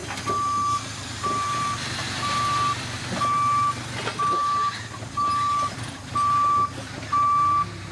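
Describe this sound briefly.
Strasburg Rail Road No. 90, a 2-10-0 steam locomotive, hissing as it vents steam.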